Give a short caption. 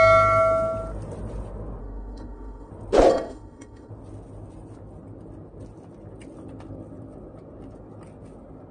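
A couple of light clicks.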